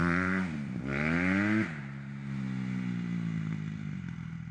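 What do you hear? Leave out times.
Small dirt-bike engines, a Honda CRF150R four-stroke single and a Yamaha PW80 two-stroke, revving and riding past.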